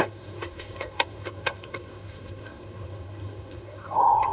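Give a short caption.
Backyard hens clucking and calling while they feed, in a few short bouts, with scattered sharp taps.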